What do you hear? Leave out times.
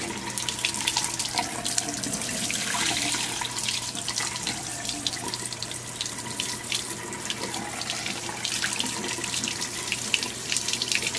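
Water running steadily from a sink tap and hand sprayer as a newborn's hair is rinsed.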